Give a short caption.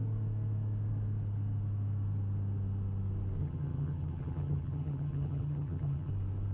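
Rally car's engine running at steady, unchanging revs as the car rolls slowly, a constant low drone heard from inside the cabin.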